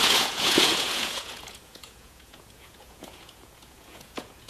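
Tissue paper crinkling and rustling as a sneaker is pulled out of its wrapping in the shoebox, loudest for about the first second and a half, then a few faint taps of the shoe being handled.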